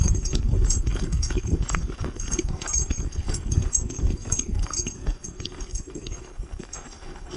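Handling noise from a camera mounted on a walking dog: its quick footfalls on a dirt trail, with the mount rubbing and bumping and light metallic clinks from the collar. The noise eases off in the last couple of seconds as the dog slows.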